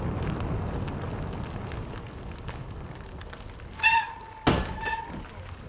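Bicycle tyres rumbling over a gravel trail, the rumble easing off as the ground gets smoother. About two-thirds in there is a short high squeak, then a sharp knock, then the squeak again briefly.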